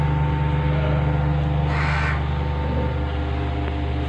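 A steady low hum runs throughout, with a single short, harsh call of about half a second about one and a half seconds in.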